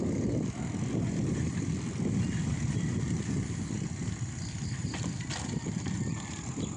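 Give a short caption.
Steady rumbling wind and road noise of a bicycle being ridden along a concrete road.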